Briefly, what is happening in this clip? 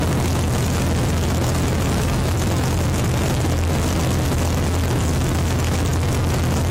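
1981 Great Lakes biplane's piston engine and propeller running steadily in level cruise flight, with heavy wind rush over the wing-mounted microphone. Loud and unchanging.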